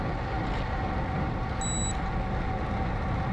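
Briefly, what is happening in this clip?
Wind rushing over the camera's microphone while riding a bicycle, with a steady whine underneath.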